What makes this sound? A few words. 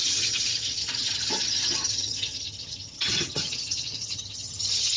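frying pan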